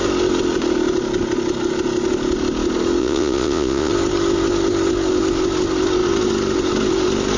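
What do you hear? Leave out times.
KTM 300 XC-W's single-cylinder two-stroke engine pulling a dirt bike along a trail, its pitch rising and falling over and over as the throttle is worked, with quick climbs in pitch several times. Some clatter rides along with it.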